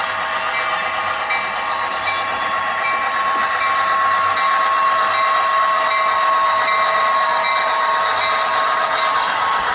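Model diesel locomotive's LokSound sound decoder playing a diesel engine through its small onboard speaker as the locomotive pulls hopper cars past, growing a little louder about halfway through as it draws level.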